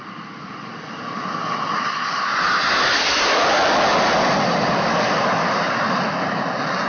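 Learjet business jet's engines at takeoff power: the jet noise grows louder as it comes down the runway, is loudest as it passes overhead about three and a half seconds in, then eases slightly as it climbs away.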